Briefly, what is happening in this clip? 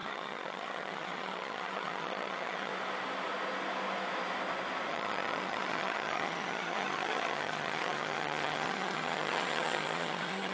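Single-car JR West KiHa 120 diesel railcar pulling into a station platform: its engine hums low and steady over the noise of the wheels on the rails, growing louder as it draws near. A faint high whine rises slowly in pitch during the approach.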